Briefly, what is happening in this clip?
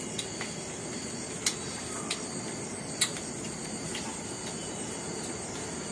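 Eating sounds as people chew pizza: scattered sharp clicks and smacks from mouths and handled paper napkins, over a steady high hiss.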